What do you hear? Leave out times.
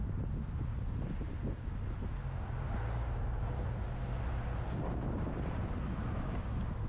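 A car driving, with steady road noise and a low rumble of wind on the microphone.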